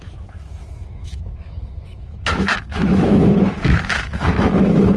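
Hand stirring dry dog kibble in a bowl to mix in diatomaceous earth: a rattling, scraping clatter of pellets that starts about halfway through, after a quieter stretch.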